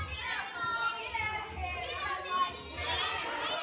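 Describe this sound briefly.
Small crowd chattering and calling out in a hall, with many children's voices among it.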